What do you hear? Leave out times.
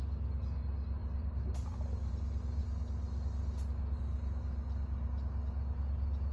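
Metra diesel-electric locomotive approaching a station platform.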